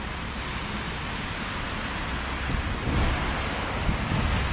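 Wind buffeting the microphone, a low unsteady rumble that gusts a little harder about three seconds in, over a steady rush of river water spilling across a low weir.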